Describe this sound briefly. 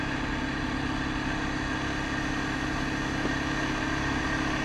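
ATV engine running steadily as the quad rides along a gravel trail.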